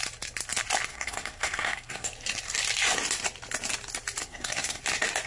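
Foil Pokémon TCG booster pack wrapper crinkling and crackling in the hands as it is torn open and the cards are slid out.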